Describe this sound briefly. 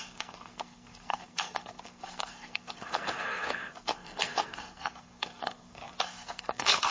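Scattered light clicks and taps of a bent aluminum rod linkage being handled and fitted against 3D-printed plastic AC duct diverter doors.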